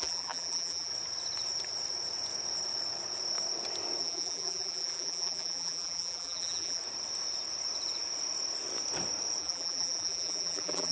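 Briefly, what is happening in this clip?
Crickets trilling steadily in one unbroken high-pitched tone, with a few short pulsed chirps from another insect now and then. A few soft clicks rise above it.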